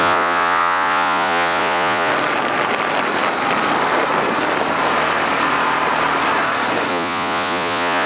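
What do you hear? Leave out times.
ATV (quad bike) engine running hard while riding a dirt track, its revs rising and falling.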